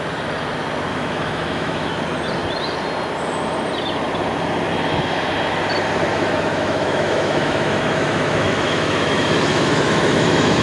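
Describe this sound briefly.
Diesel locomotive hauling a passenger train, approaching and passing.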